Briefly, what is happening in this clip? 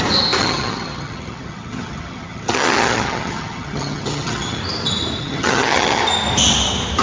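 A squash rally.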